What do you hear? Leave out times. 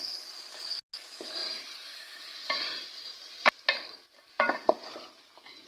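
A spatula stirring chopped cauliflower and potatoes in a pot, with several sharp scrapes and knocks against the pan.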